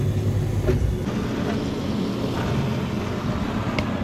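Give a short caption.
Original Prusa 3D printer running a print: a steady mechanical hum from its stepper motors and fans, with a few light clicks.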